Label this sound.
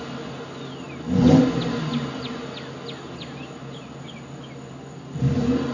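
truck exhaust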